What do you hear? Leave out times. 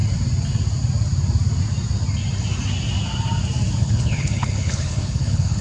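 Forest ambience: a steady insect drone of high-pitched tones, over a low rumble.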